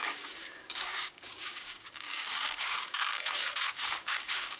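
Scissors cutting through a sheet of paper in a run of quick snips, with the paper rustling; the cutting gets louder and denser about two seconds in.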